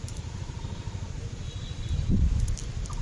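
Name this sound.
bird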